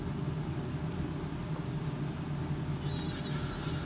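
Steady low electric motor hum with a faint buzz, with no change in pitch or level.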